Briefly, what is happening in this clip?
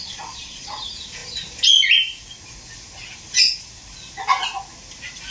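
Caged male pied bushchat (decu) singing.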